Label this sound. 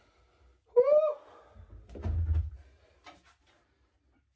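human voice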